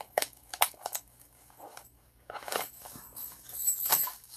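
Clear plastic pocket sleeve crinkling and rustling as paper embellishments are pulled out of it by hand. A few sharp clicks come in the first second, then a longer stretch of crinkling from about halfway in, loudest near the end.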